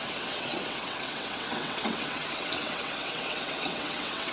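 Mutton and whole tomatoes frying in oil in a pressure cooker pot, a steady even sizzle.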